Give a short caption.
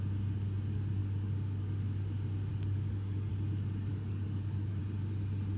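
Turboprop airliner heard from inside the cabin: a loud, steady propeller and engine drone with a strong low hum.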